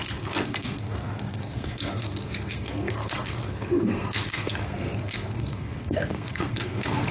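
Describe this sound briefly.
Close-up eating sounds: chewing and lip smacks on mouthfuls of whole chicken curry and rice eaten by hand, a run of many sharp, irregular wet clicks.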